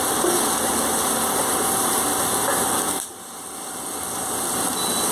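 Onions frying in a pot with a steady sizzle, with a few light scrapes of a wooden spatula. The sizzle drops suddenly a little after three seconds and builds back up.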